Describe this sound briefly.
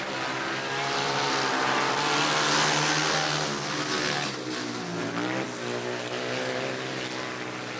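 Speedway bikes' single-cylinder 500cc methanol engines running flat out round the track, the pitch rising and falling as the riders throttle through the bends.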